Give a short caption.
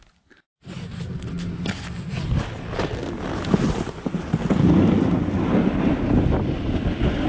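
Wind rushing over a GoPro microphone as a snowboard slides downhill over powder snow.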